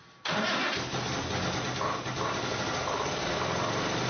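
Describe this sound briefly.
Triumph TR3's four-cylinder engine with twin SU carburettors running.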